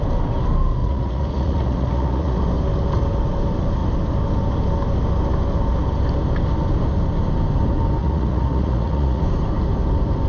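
Party boat's engines running steadily underway, a continuous low drone with a faint steady hum, mixed with wind rumbling on the microphone.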